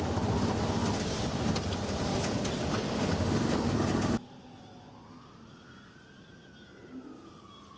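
Loud, dense street noise from a busy street, cut off abruptly about halfway through. A quieter room tone follows, with a faint, slow wail that rises and then falls, like a distant siren.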